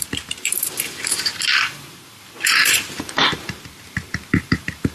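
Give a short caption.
Cotton swab dabbing tempera paint dots onto paper.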